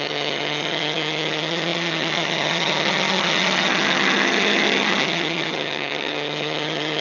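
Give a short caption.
Formula Ford 1600 racing car's four-cylinder engine under hard acceleration, heard from the cockpit.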